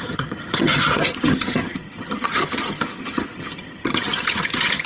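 A small cardboard retail box being opened by hand: scattered clicks and scrapes of the flaps and card being handled, then denser crinkling from about four seconds in as the packaging inside is pulled out.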